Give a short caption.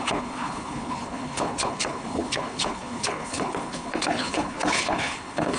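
Cleavers chopping cabbage on a thick round wooden chopping block.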